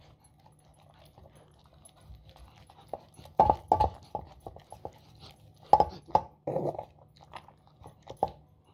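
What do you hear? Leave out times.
Beagle licking and nosing a stainless steel food bowl seated in a wooden stand.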